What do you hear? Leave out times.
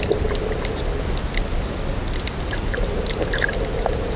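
Underwater reef ambience: scattered sharp clicks and crackles over a low steady rumble, with a faint hum that comes and goes a few times.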